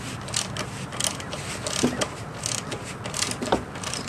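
Hand socket ratchet clicking in short irregular runs as it tightens the cylinder head nuts on a GY6 scooter engine.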